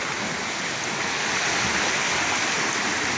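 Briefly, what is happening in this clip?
Steady rush of flowing water that rises and falls slowly in level.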